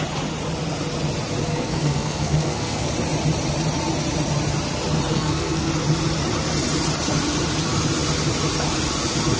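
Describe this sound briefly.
Automatic marble slab polishing line running: a steady machine drone with a constant low hum and an even rushing wash from its rotating polishing heads and conveyor.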